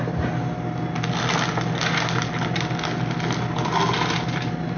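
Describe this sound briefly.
Dry dog kibble poured from a cup into a dog bowl, the pieces rattling and clattering in a few short spells.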